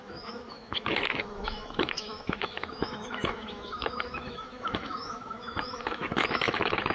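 Spoon stirring a rehydrating freeze-dried meal inside a foil-lined pouch: irregular crinkles and scrapes of the pouch, thickening into a quick run of crinkling near the end.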